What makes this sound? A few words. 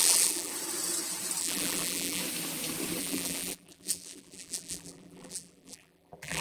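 water tap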